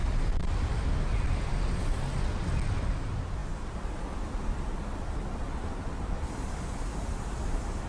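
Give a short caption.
City road traffic: a steady rumble of cars and road noise.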